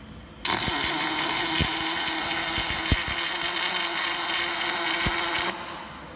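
MIG welding arc from an automated 4-axis welding machine's torch laying a weld: a loud, steady crackling hiss that starts suddenly about a second in and cuts off sharply about five seconds later, with a few sharp pops.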